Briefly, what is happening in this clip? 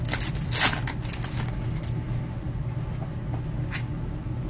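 Foil trading-card pack wrappers being torn open and crinkled by hand, in irregular clusters of short crackly rips, over a steady low hum.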